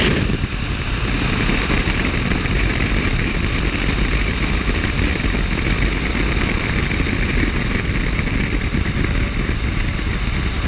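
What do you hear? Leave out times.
Automatic car wash gantry's dryer blowers running: a loud, steady rush of blown air over the car, buffeting the microphone.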